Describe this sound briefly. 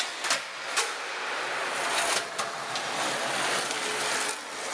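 Skateboard wheels rolling over a concrete car-park floor, broken by repeated clacks and knocks of the board from tricks and landings.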